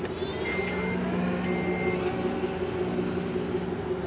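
SUV power liftgate closing: two short high warning beeps about a second apart, over the steady hum of the motor lowering the hatch.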